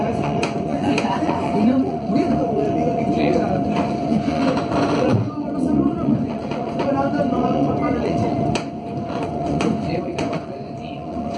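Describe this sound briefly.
Cabin of an Alstom Aptis battery-electric bus under way, its two rear-wheel hub traction motors giving a steady electric whine over road noise and cabin rattle.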